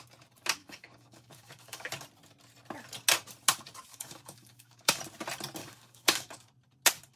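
Plastic grille shutters being pulled and pried out of a truck grille shell: irregular clicks, knocks and snaps of hard plastic, the loudest about five and six seconds in.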